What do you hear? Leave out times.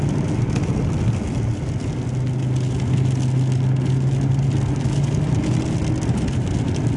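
A car engine heard from inside the cabin while driving across a snow-covered lot, under a constant rush of tyre and wind noise.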